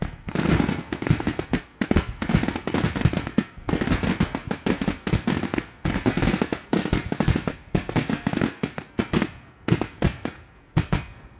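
Fireworks finale barrage: aerial shells bursting in rapid, overlapping bangs, several a second. The bangs thin out and stop about a second before the end.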